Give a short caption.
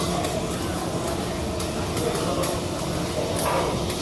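Metal spatulas clinking and scraping on a steel teppanyaki griddle in quick, irregular strokes, over a steady sizzle of food frying.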